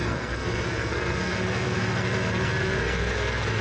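Electric motor spinning a 3D-printed jet-pump impeller at high speed in the water: a steady whine and hum over a hiss of churning water, edging slightly louder. The impeller is unbalanced, at around 12,000 RPM.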